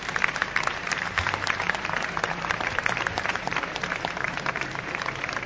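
A crowd applauding, many hands clapping unevenly.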